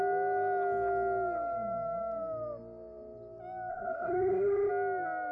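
Wolfdog howling: long, drawn-out howls at several pitches that overlap, each rising into a held note and sliding down at its end. The howling eases about two and a half seconds in and swells again a second or so later.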